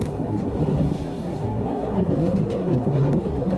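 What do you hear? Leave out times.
Running noise inside a JR Hokkaido 789-series electric limited express: a steady low rumble of wheels on rail under a steady hum.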